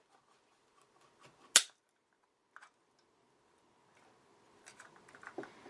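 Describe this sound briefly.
A hammer tapping on the plastic case of a small AC adapter plug pack to crack the shell open.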